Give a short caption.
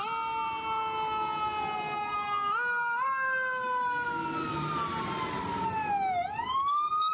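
FDNY emergency vehicle sirens, several at once.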